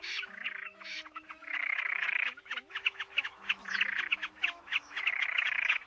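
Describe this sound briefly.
Snipe calls.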